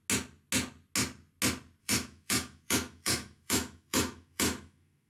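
Claw hammer tapping a steel hinge pin down into a door hinge to seat it: about a dozen quick, evenly spaced metal-on-metal strikes, a little over two a second, each with a short ring, stopping near the end.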